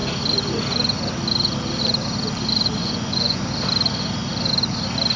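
Cricket chirping in an even rhythm, about three high chirps a second, over a faint low hum.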